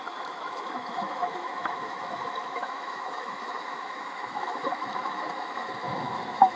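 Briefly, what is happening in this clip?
Underwater sound.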